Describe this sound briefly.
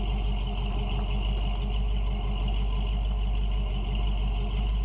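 Exhaust note of a 1976 Ford F350's stock 460 V8 breathing through Hedman headers and a dual 2-1/2-inch exhaust with Thrush Welded Series mufflers, heard from beneath the truck as it drives.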